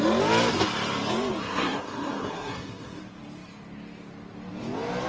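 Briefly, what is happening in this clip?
Ford Mustang RTR drift car's engine revving up and down over and over as the car slides sideways through a drift, its tyres spinning and smoking.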